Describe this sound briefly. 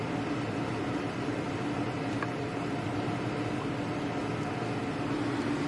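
A fan's steady hum, even and unchanging, with a wooden spatula stirring thick cream soup in a metal pot beneath it.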